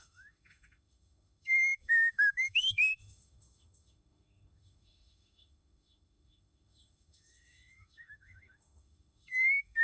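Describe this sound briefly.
Female white-rumped shama calling.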